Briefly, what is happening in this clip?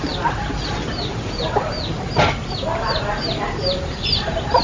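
Chickens clucking.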